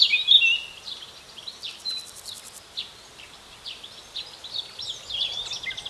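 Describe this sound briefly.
Many small birds chirping and twittering in overlapping bouts, with short pauses between them.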